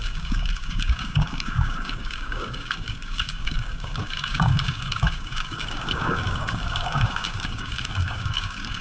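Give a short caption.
Muffled underwater ambience picked up by a diving camera.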